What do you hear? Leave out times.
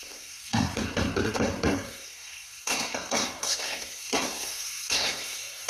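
Stuffed brinjals and leftover masala scraped off a plate with a spatula and dropped into a hot kadhai with a clatter.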